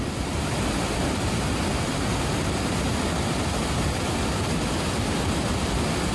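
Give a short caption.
Loud, steady rush of a large waterfall, a great volume of glacial river water pouring over rock ledges into a canyon.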